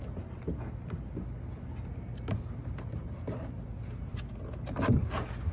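A puppy's paws and claws tapping and scraping on a plastic toddler slide, with scattered light taps and one louder knock about four and a half seconds in.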